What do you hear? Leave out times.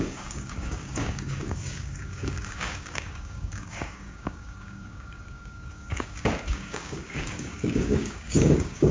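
Irregular rustling and soft knocks of a handheld phone camera being carried by someone walking on carpet, with light footsteps.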